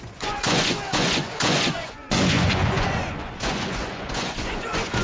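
Battle gunfire: three sharp gunshots about half a second apart, then a heavier report about two seconds in with a long rumbling tail, followed by ongoing distant battle noise.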